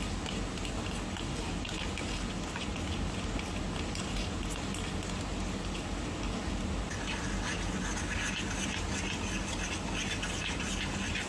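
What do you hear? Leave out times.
Tiny metal spoon stirring a mixture in a miniature stainless-steel bowl, scraping and clinking faintly against the metal.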